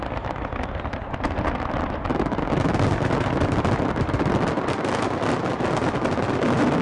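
A large fireworks display going off: a dense, continuous crackling and banging of bursting shells and fountains, growing louder about two seconds in.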